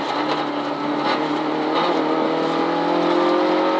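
In-car sound of a Citroën Saxo N2 rally car's four-cylinder engine pulling hard at full throttle. There is a brief break about two seconds in, then the revs climb steadily.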